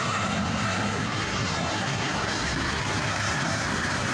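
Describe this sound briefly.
Diesel engine of a light flatbed truck running as the truck moves about slowly.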